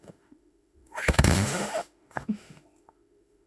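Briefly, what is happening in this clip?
Two farts.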